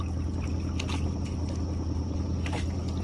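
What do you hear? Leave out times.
A boat's outboard motor idling with a steady low hum.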